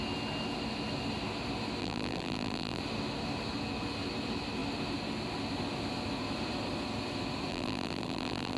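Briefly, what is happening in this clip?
Cast stretch film production line running: a steady machine hum and whine, several held tones over a dense hiss, unchanging throughout.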